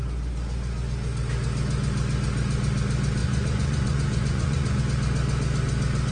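Ford 5.4L 3-valve Triton V8 idling steadily with a constant tick, the sign of a loose spark plug letting combustion gases leak past its threads.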